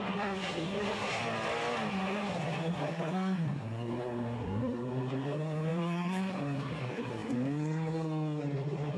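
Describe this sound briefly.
Folkrace cars racing on a dirt track, their engines revving up and down repeatedly as they take the corners, more than one engine at a time.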